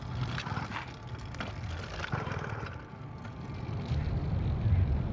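Small gasoline engine of a motorized bicycle, being pedal-started on choke on a cold morning and running as the bike pulls away. Its carburetor has just been re-jetted.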